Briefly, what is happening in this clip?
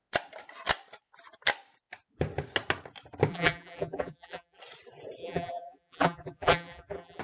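A Creative Memories Border Maker with the Home Sweet Home edge cartridge, pressed again and again as it is stepped along the edge of dark blue paper.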